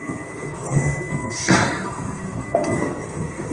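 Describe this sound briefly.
A Mitsubishi forklift's hydraulic rotator and clamp attachment working a wheeled bin.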